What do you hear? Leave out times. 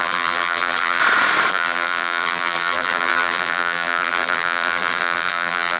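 Harley-Davidson Electra Glide's V-twin engine running while the motorcycle is ridden, with wind rushing over a microphone mounted low by the engine.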